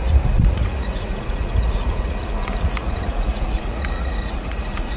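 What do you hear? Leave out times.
Insects calling steadily in summer fields: a thin unbroken high tone.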